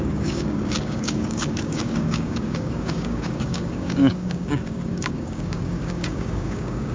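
Close-up eating sounds: chewing with many sharp, crisp clicks from the mouth and food, over a steady low hum. There is one louder short sound a little past halfway.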